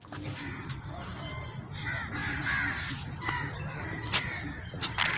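A flock of crows cawing faintly, many birds calling together in a commotion around a dead crow.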